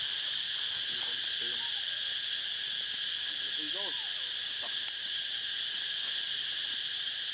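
Steady high-pitched drone of insects, unbroken throughout, with a few faint short pitched calls about one and a half and three and a half seconds in.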